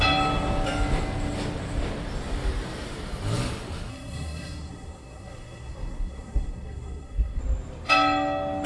São Félix, BA, Brasil - Sinos
Sinos da Igreja na Praça José Ramos...Gravado com Tascam DR-40.
Paulo Vitor